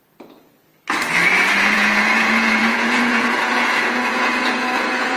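Electric mixer grinder switching on about a second in and running steadily, grinding fried peanuts, chillies, tomato, onion and garlic into chutney paste. Its hum rises slightly in pitch as the motor comes up to speed, then holds.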